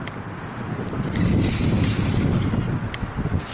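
Wind buffeting the microphone: a gusty low rumble that builds about a second in, with a hiss over it.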